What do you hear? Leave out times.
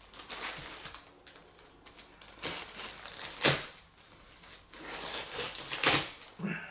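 Black plastic courier mailer being cut and torn open with a multitool knife, the plastic crinkling and rustling in irregular bursts.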